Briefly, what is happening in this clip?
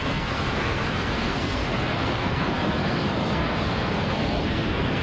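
Steady wind rush buffeting the microphone of a motorcycle travelling fast on an open highway.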